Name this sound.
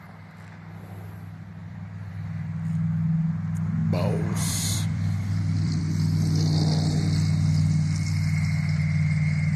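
vehicle engine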